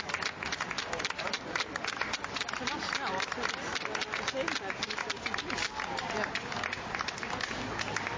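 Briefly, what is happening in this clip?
A dense pack of marathon runners going past close by: a fast, continuous patter of running shoes slapping the road, mixed with spectators' chatter and clapping.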